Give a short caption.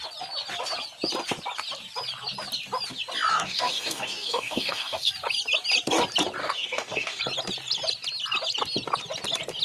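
A brood of chicks peeping constantly in many short, high, falling peeps, with a hen clucking among them and a few scattered knocks.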